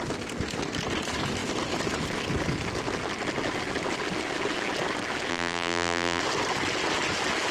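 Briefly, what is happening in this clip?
Motorized Lego train running along plastic track, heard up close from on board.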